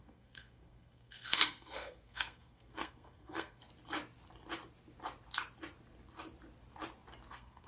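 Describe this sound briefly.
Close-miked, quiet eating sounds.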